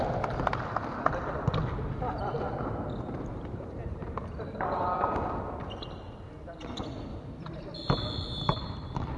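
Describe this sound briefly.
Indoor volleyball play in a reverberant gym: sharp slaps of the ball being struck by hands at irregular moments, mixed with players' calls and shouts that echo in the hall.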